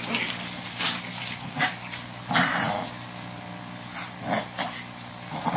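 Young Boston terrier puppies playing and tussling, with about five short puppy vocal sounds; the loudest comes about halfway through.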